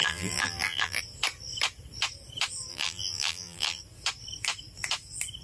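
Calling insects: a steady high-pitched drone with sharp, regular ticking of about three ticks a second.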